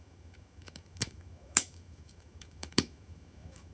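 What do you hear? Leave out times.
Sharp plastic clicks from candy-shaped marker caps being pulled off and snapped on, about half a dozen, some in quick pairs, the loudest late on.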